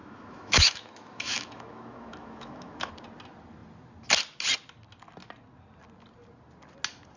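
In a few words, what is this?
hand tool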